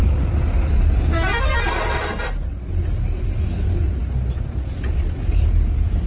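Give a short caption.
Steady low rumble of workshop machinery running.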